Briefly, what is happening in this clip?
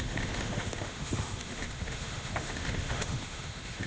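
Retro downhill mountain bike riding fast down a dirt forest trail: a steady rumble of wind and tyres on the dirt, with the bike's chain and parts clattering in many short knocks over the bumps.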